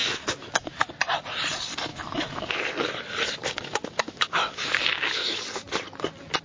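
Close-up eating sounds of a man biting, tearing and chewing roasted chicken: many quick wet mouth clicks and smacks with bursts of noisy crunching and breathing.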